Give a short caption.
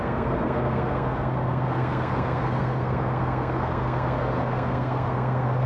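Steady road traffic noise from cars on a busy multi-lane road, with low engine hum that shifts in pitch as vehicles move.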